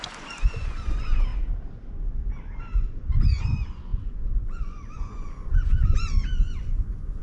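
A flock of waterbirds calling: a run of short, wavering, high-pitched calls that come in clusters, over a low rumble.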